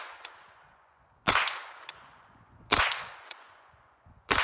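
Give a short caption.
Freedom Ordnance FX-9 blowback 9mm carbine firing Winchester 115-grain steel-case ammunition semi-automatically.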